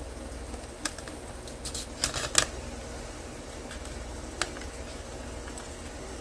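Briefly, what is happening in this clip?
Light, scattered clicks and taps of a plastic scale-model car's interior tub being pressed and seated into its body shell, its tabs locating in place, over a low steady hum.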